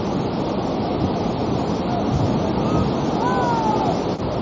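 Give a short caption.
Steady rushing of a waterfall and its stream.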